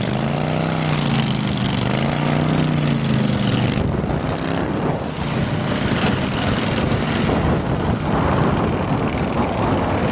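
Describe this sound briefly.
Long-shaft mud motor on a jon boat running across shallow mud, its engine pitch rising and falling again and again as the throttle changes, over a steady rush of churned water and mud.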